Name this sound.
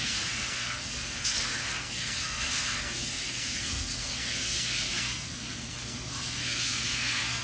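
pouring water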